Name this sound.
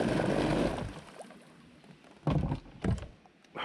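boat knock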